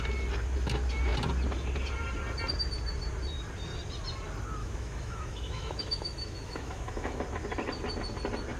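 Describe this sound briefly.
Distant WDG4 diesel locomotive's low, steady rumble as it hauls a passenger train.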